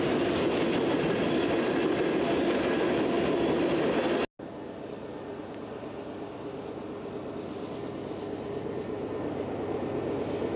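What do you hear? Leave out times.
Freight train wheel noise: empty open hopper cars rolling by with steady clatter.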